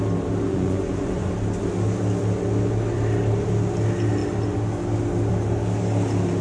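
Car ferry Red Falcon's diesel engines running with a steady low drone, several fixed tones stacked above a deep hum.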